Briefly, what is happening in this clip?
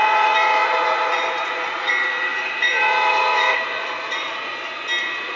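Model freight train running on its track: its sound system blows the horn in two long blasts and one short one over a steady running rumble, and the wheels click rhythmically over the rail joints as the cars roll past.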